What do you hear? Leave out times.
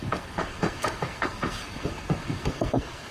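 Wooden mallet tapping thin wooden dowel pins down into wooden boards.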